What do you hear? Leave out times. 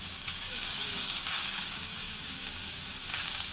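Food sizzling steadily on a hot steel teppanyaki grill: fried garlic and a thick A5 Kobe beef steak searing. Scattered short clicks and scrapes of the chef's steel knife and spatula on the grill plate come through the sizzle.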